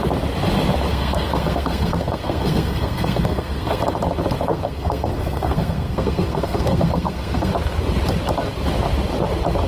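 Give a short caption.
Ride noise inside a moving diesel railcar: a steady low rumble from the engine and wheels on the rails, with frequent irregular sharp clicks and rattles.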